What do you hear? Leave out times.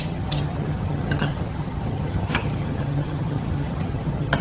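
Metal ladle stirring food in a wok, scraping and clinking irregularly against the pan, over a steady low hum.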